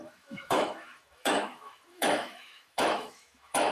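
Hand hammer striking steel six times, about three-quarters of a second apart, each blow ringing briefly. It is driving the short lock key (draw key) home in the top of a truck front-axle steering knuckle to secure the king pin.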